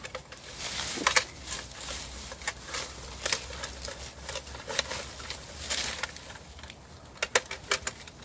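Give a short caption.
Rustling of grass and bramble stems with scattered sharp clicks as a metal Longworth small-mammal trap is handled and set in the undergrowth.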